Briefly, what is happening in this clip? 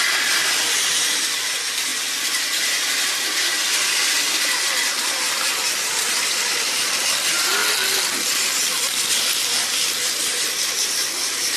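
Battery-powered toy trains, a Trackmaster Thomas and a Plarail Amtrak train, running on plastic track: a steady rattling clatter of small wheels and gearboxes over a high whirr of the motors, growing louder and softer by turns.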